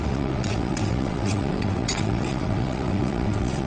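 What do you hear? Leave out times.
Steel spoon stirring a thick face-pack paste in a steel bowl.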